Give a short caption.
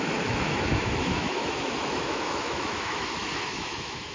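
Ocean surf washing in, with wind buffeting the microphone.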